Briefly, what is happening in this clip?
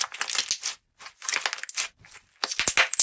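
Clear glittery slime being pressed and squished by fingers and palms, giving repeated bursts of sticky crackling and popping.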